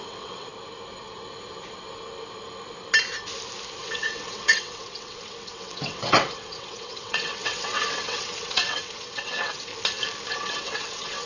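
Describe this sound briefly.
A gas burner under a wok runs with a steady hiss while the oil heats.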